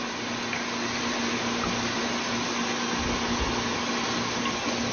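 Steady kitchen hiss with a faint low hum, from the pot of onion-and-berbere paste cooking on the stove or a fan running, with one short click right at the start.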